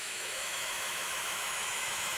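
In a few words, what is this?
belt grinder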